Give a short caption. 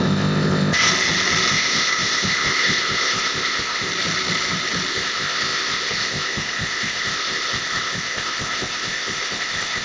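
Jura E8 super-automatic espresso machine making a flat white.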